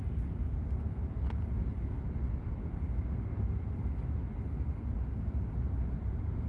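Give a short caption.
Joetsu Shinkansen bullet train running at speed, heard from inside the passenger cabin: a steady low rumble with a few short clicks scattered through it.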